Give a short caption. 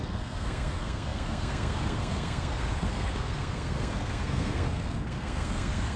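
Steady wind rush on the microphone of a camera riding on a moving car, with road noise underneath.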